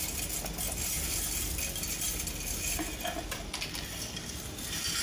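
Pot of water at a boil, a steady faint hiss, then near the end two sharp clattering knocks as dry pasta noodles are tipped from a glass measuring cup into the pot.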